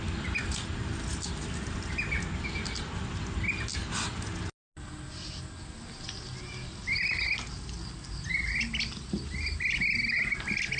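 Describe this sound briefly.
Young Muscovy ducks peeping, a run of about six short high calls, among light clicks of bills pecking food from a hand.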